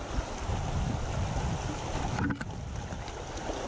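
Rushing whitewater around a kayak running a rapid, with wind buffeting the camera's microphone. The level drops abruptly about two and a half seconds in.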